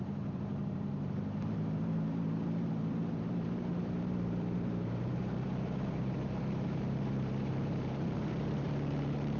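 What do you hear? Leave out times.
Van's RV-4's piston engine and propeller running steadily, heard from inside the cockpit as the plane rolls along a grass strip.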